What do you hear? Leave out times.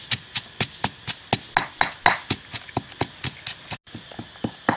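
Wooden pestle pounding lemongrass, chilies and shallots in a stone mortar.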